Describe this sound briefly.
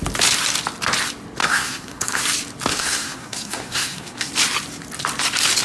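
Raw chicken wings being handled and turned over on a parchment-lined sheet pan.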